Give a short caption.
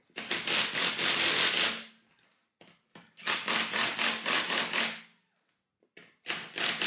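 Hand ratchet wrench clicking in rapid runs as lug nuts are run down onto the wheel studs.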